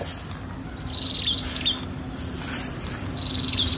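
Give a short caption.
Plastic toy cement mixer truck clattering into a plastic basket among other plastic toy cars.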